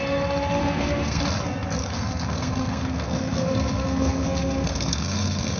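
Race car engine idling at a steady pitch; the note shifts lower about four and a half seconds in.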